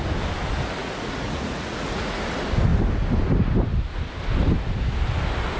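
Steady rush of a waterfall. From about halfway through, gusts of wind buffet the microphone.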